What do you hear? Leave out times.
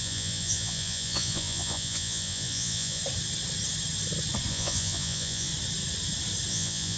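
Steady chorus of insects, a constant high drone with a few faint short chirps and ticks over it, above a low background rumble.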